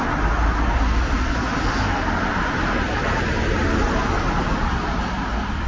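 Road traffic on a town street, cars and a van driving by, with a low wind rumble on the microphone.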